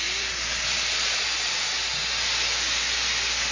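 Steam locomotive venting steam: a loud, steady hiss.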